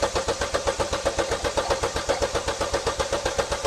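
A 2012 Chevy Cruze's 1.4-litre Ecotec four-cylinder turning over on its starter motor and not starting, because its ignition and fuel injectors are disabled. It makes an even, rhythmic chugging several times a second over a steady whine.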